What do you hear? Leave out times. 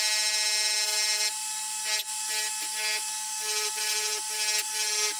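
Bench grinder running with a steady hum while a steel hammer head is pressed against the spinning wheel and lifted off again. The hiss and pitch change each time the metal touches, several times.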